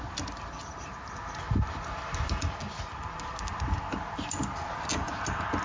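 Scattered light clicks and taps of hands fitting an ignition coil and its bolt onto a string trimmer's engine, with one duller knock about two seconds in.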